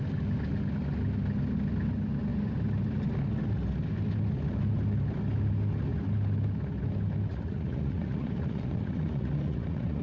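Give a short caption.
Hunslet narrow-gauge diesel locomotive's engine running steadily as it hauls the train along the line, heard from the cab.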